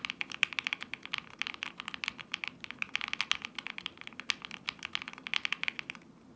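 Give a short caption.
Fast continuous typing on a QK60 mechanical keyboard with lubed and filmed KTT Strawberry linear switches, an aluminium plate, full foam and ABS dye-sub keycaps: a dense run of keystroke clacks.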